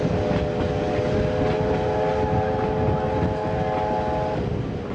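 Steam locomotive No. 1647's multi-note whistle blowing one long chord over the loud rumble of the passing train. The whistle cuts off near the end.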